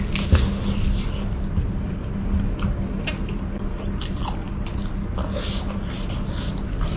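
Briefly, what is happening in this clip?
Close-miked chewing and biting of a person eating chicken curry by hand, with many short wet smacks and clicks throughout, over a faint steady hum.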